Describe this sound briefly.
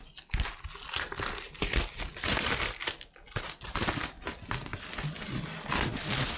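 Plastic shrink-wrap being peeled off a vinyl LP sleeve and crumpled in the hand: irregular crinkling and tearing, with a few sharp snaps.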